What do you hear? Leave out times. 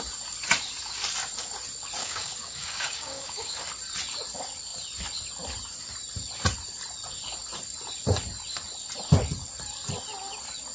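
Chickens clucking now and then over a steady high-pitched background drone, with scattered sharp clicks and knocks.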